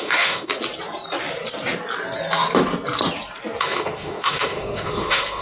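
Spoons and forks clinking and scraping on ceramic plates as people eat, in irregular sharp clicks.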